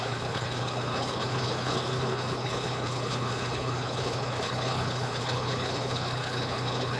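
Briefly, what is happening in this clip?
Polaris Ranger 4x4 utility vehicle's engine running steadily while driving, with a continuous hum and noise from the moving vehicle.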